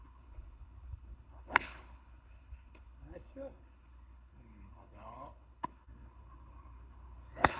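Two golf drives off the tee: a driver head strikes the ball with a sharp crack about one and a half seconds in, and a second, louder crack comes near the end. Faint voices sound in between.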